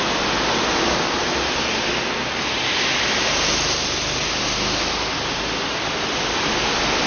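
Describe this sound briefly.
Go-kart engines running as karts lap an indoor track, a continuous noisy drone heard inside a large warehouse hall, swelling now and then as a kart comes nearer.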